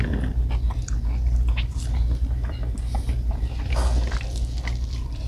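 Close-up eating sounds: chewing and biting into naan and grilled meat, a scatter of small wet clicks and crunches over a low steady hum.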